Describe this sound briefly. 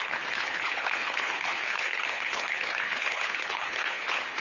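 Congregation applauding at length in a church.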